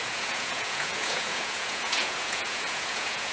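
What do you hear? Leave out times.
Steady, even hiss with faint scattered ticks and no speech.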